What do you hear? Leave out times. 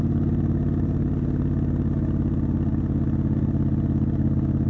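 Triumph Scrambler 1200 XC's 1200 cc parallel-twin engine running as the bike rides through traffic, heard loud and close. The engine note holds mostly steady.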